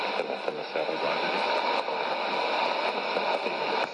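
Shortwave AM broadcast on 15140 kHz heard through a Sony ICF-2001D receiver's speaker, the signal fading so that a steady hiss of static and noise covers the Arabic-language announcer's voice, which is only faintly left.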